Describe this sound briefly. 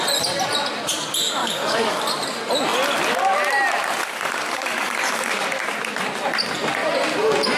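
Live court sound of a basketball game in a gym: the ball bouncing on the hardwood floor, sneakers squeaking in short rising-and-falling squeals, and voices from players and spectators.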